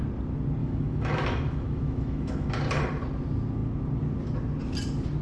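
Steady low machinery hum, with a few short scrapes and metallic clicks as a hand tool refits the priming plug on a dry-pipe sprinkler valve after water has been poured in.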